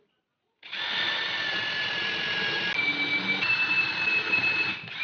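DeWalt cordless drill driver running, driving a screw down into a wooden fence. Its motor whine starts suddenly about half a second in and steps up in pitch twice, then breaks off briefly near the end.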